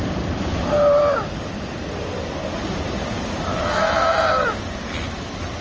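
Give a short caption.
Sea lion calls.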